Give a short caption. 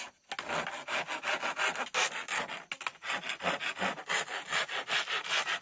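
Hand pruning saw cutting through a split bamboo half-pipe in fast back-and-forth strokes.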